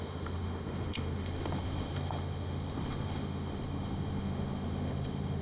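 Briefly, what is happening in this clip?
A boat's motor running with a steady low hum.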